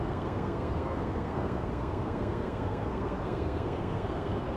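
Steady rush of river water, even and unbroken, with faint bird chirps high above it.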